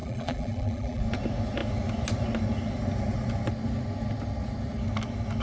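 Three sharp clicks of plastic parts being handled as a small top cover plate is taken off a robot lawn mower to fit its 3D vision guide, over a steady low rumble. The last click, near the end, is the loudest.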